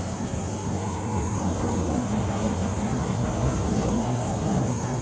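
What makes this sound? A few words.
ambient noise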